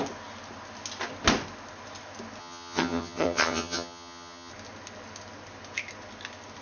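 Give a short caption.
A utensil clattering and scraping against a frying pan as spaghetti and sliced pork are tossed and stir-fried, in irregular clicks and knocks.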